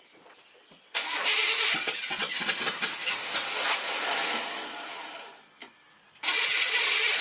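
GM truck engine cranked on the starter for a test start on a shot of gas poured in by hand: one long crank of about four seconds that tapers off, then a second shorter crank near the end.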